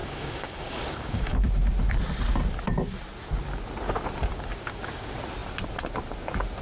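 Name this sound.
rain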